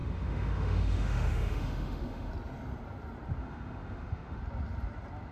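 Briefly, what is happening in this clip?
Street traffic rumbling steadily.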